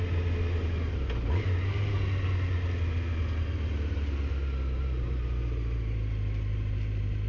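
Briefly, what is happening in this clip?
Honda CB750 Nighthawk's inline-four engine running under way on the road. Its note sags.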